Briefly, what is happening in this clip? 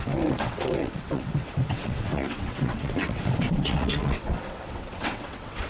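Yorkshire Terrier puppies, eight weeks old, scuffling in and around a fabric play tunnel: rustling nylon and scrabbling, with small puppy whines and panting.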